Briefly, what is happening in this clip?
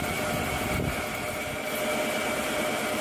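CNC lathe running, its spindle turning a metal mould part while a turret-mounted tool cuts it under coolant: a steady machine hum and whine with several steady tones.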